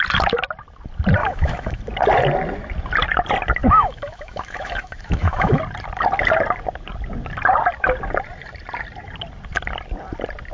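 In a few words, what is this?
water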